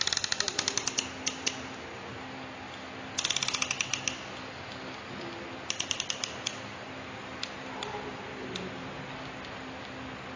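Piston ring compressor being ratcheted tight around a piston to squeeze its rings. Three quick runs of ratchet clicks, the first about a second long, followed by a few single clicks.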